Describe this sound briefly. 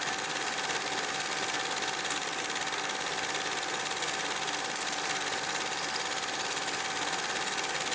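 Steady mechanical whirr of a film projector running, with a constant whine over it.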